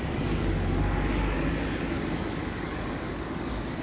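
Outdoor city background noise: a low rumble that swells about half a second in and slowly eases off, over a steady hiss.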